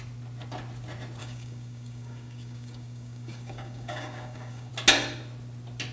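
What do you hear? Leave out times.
Small clicks and clinks of a bolt and the plastic cowl panel being handled and fitted by hand.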